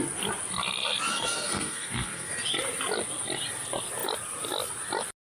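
Pig grunting in a string of short grunts, which cut off suddenly about five seconds in.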